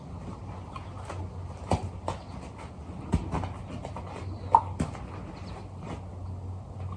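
A horse's hooves on a gravel arena: faint, irregular clicks and taps as it walks and halts, over a low steady hum.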